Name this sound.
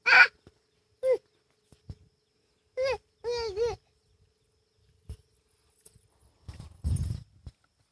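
child voice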